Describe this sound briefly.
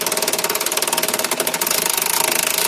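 Cordless DeWalt impact driver hammering on a bolt through a socket extension. It starts with spaced blows, quickly builds to a fast continuous rattle at full speed.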